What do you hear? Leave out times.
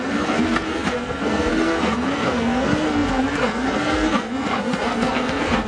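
Electric countertop blender running at high speed, crushing ice and red fruit for a fruit shake.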